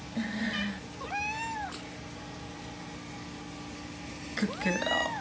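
Black-and-white tuxedo cat meowing twice, each meow rising then falling in pitch, one about a second in and one near the end: a cat asking for food.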